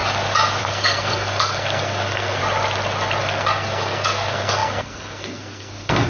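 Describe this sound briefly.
Potato chips deep-frying in hot oil in an electric deep fryer.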